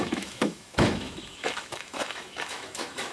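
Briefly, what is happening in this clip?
Rustling and knocking of gear being handled at a pickup tailgate.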